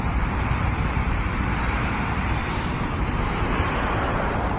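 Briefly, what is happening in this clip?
Steady vehicle traffic noise, a low engine rumble.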